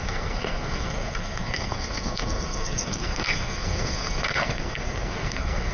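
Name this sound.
animal call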